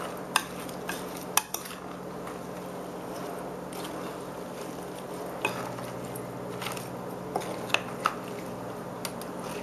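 A spoon stirring raw shell-on shrimp through an oily spice-and-lemon marinade in a bowl, with scattered sharp clicks of the utensil knocking against the bowl.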